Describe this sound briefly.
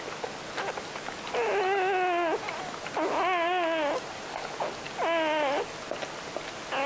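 Newborn Gordon Setter puppy crying.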